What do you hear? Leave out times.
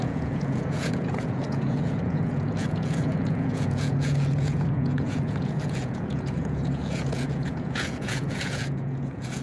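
Dog eating boiled rice from a plastic tub, with wet lapping and chewing as the tub scrapes over the brick tiles.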